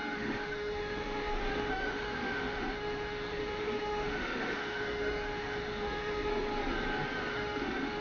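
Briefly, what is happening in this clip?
Bissell Powerglide Cordless upright vacuum cleaner running on carpet: a loud, steady motor whine.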